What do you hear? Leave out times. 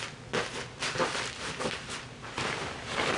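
Bedding rustling and swishing as a bed is made, with the duvet being smoothed and pillows set in place.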